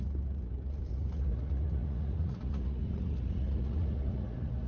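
A car driving, with a steady low road and engine rumble.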